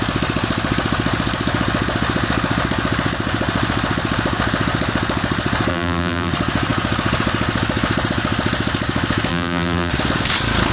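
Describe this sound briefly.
Honda GX200 single-cylinder four-stroke engine, built up with a 76+2 mm piston and CNC rocker arms, running steadily on a test stand during its break-in run, with a fast, even exhaust beat.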